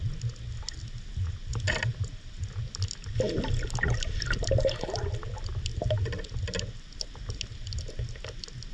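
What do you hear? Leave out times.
Underwater sound picked up by a submerged camera.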